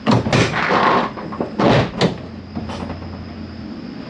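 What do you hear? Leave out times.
Hooke Road rear bumper being shifted into position on its loose mounting bolts: several metal knocks, with a scraping slide after the first one.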